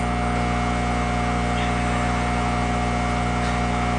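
Steady electrical hum with a faint hiss: room tone with a thin constant tone above the low hum.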